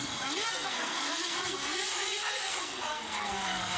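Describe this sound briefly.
Small nitro RC car engines running at high revs, their pitch swinging up and down.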